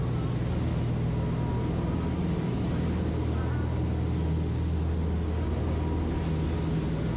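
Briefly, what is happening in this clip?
Sportfishing boat's engines running steadily at speed, a loud low drone with the rush of wake water and wind.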